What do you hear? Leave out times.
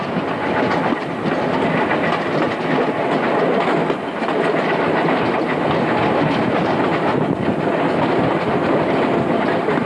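Passenger train heard from an open carriage window: a steady rush of wheels on rail and passing air.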